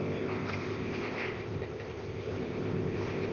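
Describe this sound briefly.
Heavy machine engine running steadily under load as a grapple handles scrap metal, with occasional clanks and crunches of metal.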